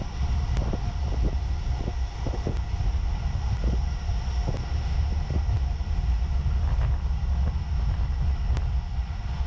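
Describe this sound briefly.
Steady low rumble of wind buffeting an action camera's microphone on a moving road bike.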